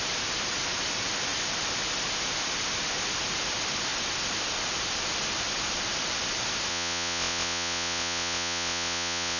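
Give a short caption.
A pure sine-wave test tone at 11,398 Hz, a single steady high-pitched whine held at constant loudness.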